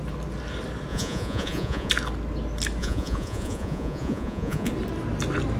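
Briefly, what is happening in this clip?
Close-up biting and chewing of braised chicken frame pieces, with irregular sharp crunches and clicks as meat is torn and chewed off the small bones.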